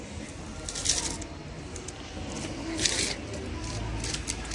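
Kittens chewing and tearing at raw meat on a plate: wet smacking with scattered sharp clicks and snaps. A low hum comes in near the end.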